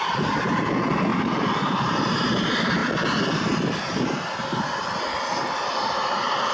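Airbus A320-214's twin CFM56 turbofan engines running at taxi power as the airliner rolls past: steady jet noise with a low rumble that eases off about four seconds in.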